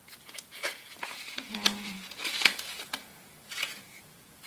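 Paper rustling and crinkling as a kraft-paper sticker envelope is handled and the sticker sheets are drawn out, with scattered light taps and clicks.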